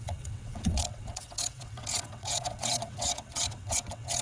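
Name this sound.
ratchet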